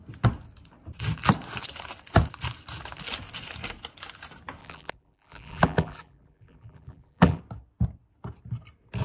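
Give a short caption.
Chef's knife chopping an onion on a cutting board: scattered sharp knife strikes against the board.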